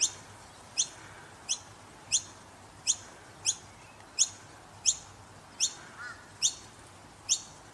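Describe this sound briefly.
Noisy miner fledglings calling.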